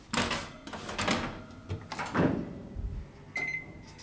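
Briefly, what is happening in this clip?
Built-in oven door being pulled open and shut, its metal door and hinges giving several loud clunks and clatters.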